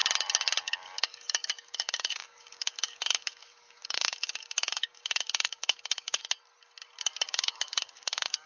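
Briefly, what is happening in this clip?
Repeated sharp metal-on-metal taps in quick, irregular runs: a steel rod being struck to drive the lower knuckle bearing race off a Yamaha Mio scooter's steering stem.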